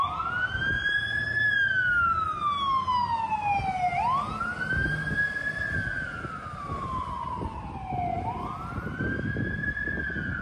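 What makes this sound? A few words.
siren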